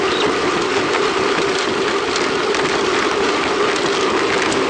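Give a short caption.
Steady rolling noise of road bikes on a concrete road, tyre hum and wind rush on a bicycle-mounted camera's microphone.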